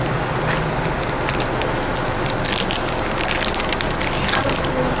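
Clear plastic sleeve crinkling and clicking as the card inside it is handled and opened, in scattered soft crackles, with a few sharper ones near the middle and about four and a half seconds in.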